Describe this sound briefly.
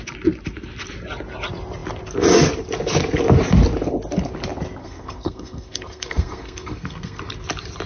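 Miniature dachshund licking ice cream from a hand-held cup: faint, steady small wet licking and smacking clicks, with a few louder bursts now and then.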